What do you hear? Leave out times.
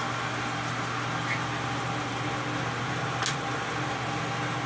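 LeBlond Regal 15 x 30 engine lathe running under power with its spindle empty and no cut being made.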